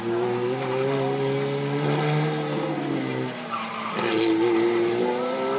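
High-revving sports car engine pulling hard, its pitch climbing for about three seconds, dropping briefly, then climbing again, with tyres squealing as the car is thrown around a cone course.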